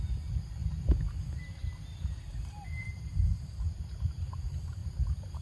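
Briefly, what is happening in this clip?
Wind buffeting the microphone, a fluctuating low rumble.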